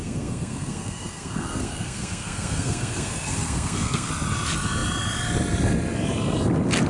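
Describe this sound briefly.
Electric motor and propeller of a foam radio-controlled Fw 190 model warbird whining as it passes low.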